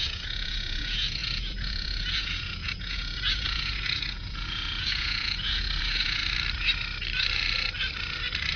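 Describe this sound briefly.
A dense, unbroken chorus of many frogs calling at once, with a thin steady high note running under it.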